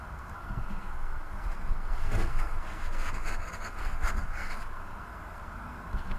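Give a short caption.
Stacks of trading cards being lifted out of a wooden box and set down on a table: scattered light knocks and handling noise.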